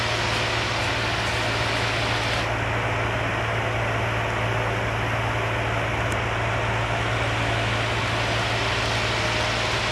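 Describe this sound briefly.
An 18-inch iLiving wall-mounted exhaust fan running steadily: an even rush of air over a low motor hum.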